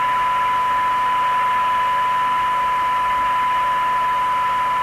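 TTI TCB550 CB radio's loudspeaker reproducing a steady 1 kHz test tone from a weak signal-generator signal, mixed with receiver hiss. It is the demodulated test signal used to peak the receive coils for best SINAD.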